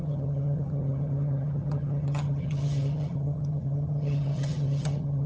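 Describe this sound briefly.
A wooden spoon spreading and smoothing thick chickpea-flour batter over an oiled metal baking tray, with soft, scattered scraping and smearing strokes. A steady low hum runs underneath.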